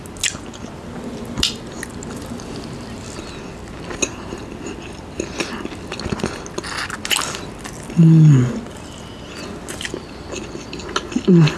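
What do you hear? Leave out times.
Close-miked chewing and biting of sauced, battered orange chicken: crunches and wet mouth clicks.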